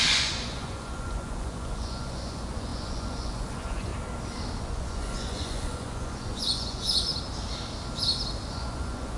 Carreira e Fonte Coberta, Portugal - morning birds